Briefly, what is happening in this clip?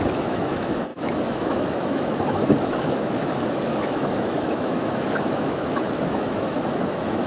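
River water flowing.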